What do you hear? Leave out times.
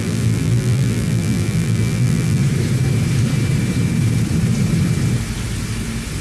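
CNC machine milling a steel crankshaft under flood coolant: a low, steady cutting noise mixed with a rain-like hiss of coolant spray, with a faint steady high whine.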